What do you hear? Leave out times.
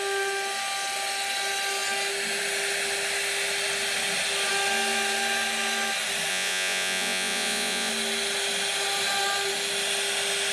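CNC router spindle running at a steady, high whine while its bit carves into wood, with a continuous rough hiss of cutting. Higher tones rise out of the noise now and then as the bit's load changes.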